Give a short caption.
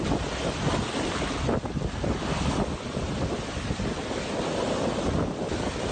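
Surf breaking and washing over sand and against rocks, with wind buffeting the microphone as a low rumble.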